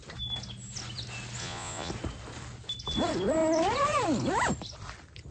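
A dog whining: one drawn-out call that rises and falls in pitch, ending in a quick upward squeak.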